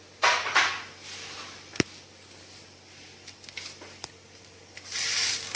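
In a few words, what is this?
frying food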